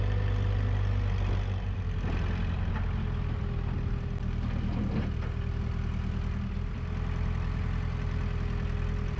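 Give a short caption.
Case 580K backhoe loader's four-cylinder diesel engine running steadily under load as the machine grades dirt with its front bucket.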